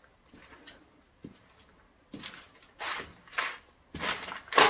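Footsteps walking along a hard floor covered with loose paper sheets, about seven steps at an even walking pace, the later ones louder.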